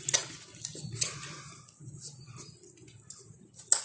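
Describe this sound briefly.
Puppies nursing from their mother: small wet suckling and smacking sounds with scattered sharp clicks.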